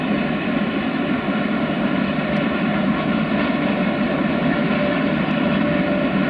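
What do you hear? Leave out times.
Steady drone of a double-headed electric freight train, an 060-EA (LE 5100 kW) and a LEMA 480 locomotive, running under power: a hum made of many level tones that holds without change.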